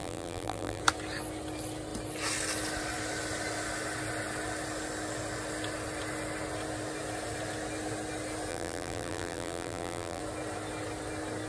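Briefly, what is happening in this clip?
A few sharp clicks as a hose-end coil-gun sprayer is handled and coupled to the hose.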